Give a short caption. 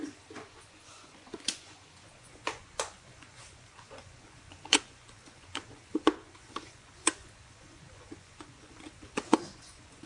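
Plastic and fabric parts of a motorcycle helmet being pressed and snapped into place by hand: irregular sharp clicks and knocks, a dozen or so, with soft rubbing and handling noise between them.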